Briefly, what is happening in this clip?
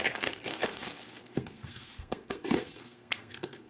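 Plastic shrink wrap being torn and crinkled off sealed trading-card boxes, in irregular bursts of crackling, with a few sharp clicks from handling.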